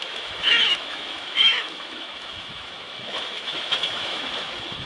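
A hooked common murre giving two wavering, pained-sounding cries about a second apart, like an 'ow'. Steady wash of surf and water underneath.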